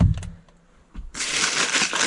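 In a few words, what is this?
paper bag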